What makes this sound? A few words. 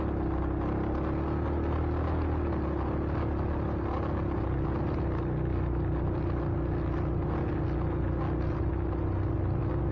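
vehicle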